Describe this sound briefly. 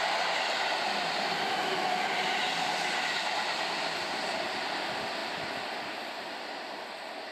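Seibu Railway 9000-series electric commuter train passing through a station at speed without stopping.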